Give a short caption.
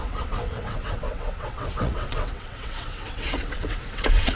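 A sheet of origami paper being handled and folded: faint, scattered crinkling, rustling and creasing strokes.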